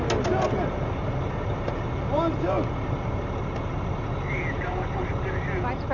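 A sharp bang at the very start, then a steady low rumble with faint voices over it.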